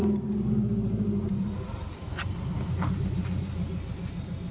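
Subaru Legacy's boxer engine revving high and holding its revs under full throttle during a hard launch meant to spin the wheels, with a few sharp ticks a couple of seconds in.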